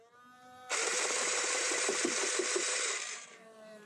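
Overvolted motor of a modified Nerf Vortex Nitron disc blaster revving up with a rising whine. It then fires a continuous burst of discs that rattles for about two and a half seconds, and the motor winds down with a falling whine near the end.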